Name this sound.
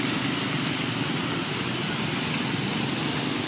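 road traffic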